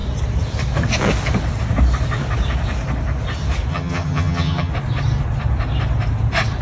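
Miniature Schnauzer puppy panting close to the microphone, with many short mouth clicks and a louder click about a second in and another near the end.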